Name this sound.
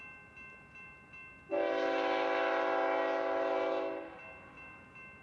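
train horn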